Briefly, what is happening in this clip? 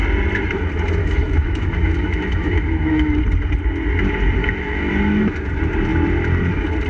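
Mitsubishi Lancer Evolution IV's turbocharged four-cylinder engine heard from inside the cabin, driven hard: the engine note climbs and drops again and again as it is taken through the gears, over a heavy rumble, with a few sharp clicks.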